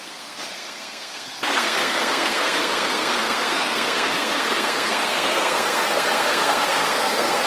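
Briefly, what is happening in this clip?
Water rushing and splashing over the limestone tiers of a waterfall, a steady noise.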